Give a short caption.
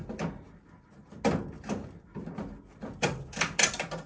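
Irregular clicks, knocks and rustles of hands working inside a furnace's sheet-metal cabinet, pushing a bundle of wires aside to reach the transformer's small mounting screws.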